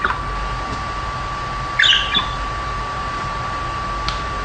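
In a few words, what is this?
budgerigar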